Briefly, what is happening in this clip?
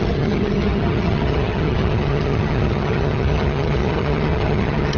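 Scania V8 600 hp truck engine droning steadily at motorway cruising speed while pulling a 36-tonne rig, heard from inside the cab with road and wind noise.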